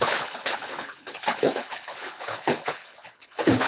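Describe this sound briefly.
Horsehair plaster being pried off wooden lath with crowbars: a near-continuous run of cracking, crunching and scraping as chunks break away and fall, with a few brief lulls.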